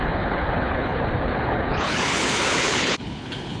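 Wind buffeting the microphone on an open beach, mixed with surf: a steady rushing noise that stops abruptly about three seconds in, leaving quieter surf.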